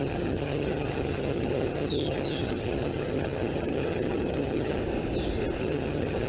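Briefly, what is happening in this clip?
A bird's short, high chirps falling in pitch, heard several times over a steady low outdoor rumble on the microphone.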